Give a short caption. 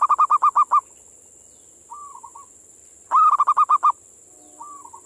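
Wild-caught local zebra dove (perkutut) calling.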